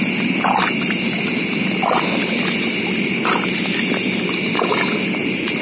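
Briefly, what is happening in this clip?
Night rice-paddy ambience: a steady chorus of crickets and other insects.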